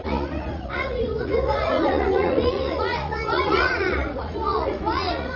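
Several children talking and calling out over the general chatter of a crowd, with many voices overlapping and their pitch swooping up and down.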